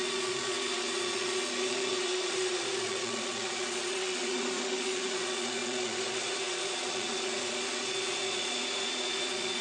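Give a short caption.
2005 Hoover WindTunnel S3630 canister vacuum cleaner running, its motorised power nozzle pushed across carpet: a steady motor whine over rushing air, with a lower tone that wavers slightly now and then.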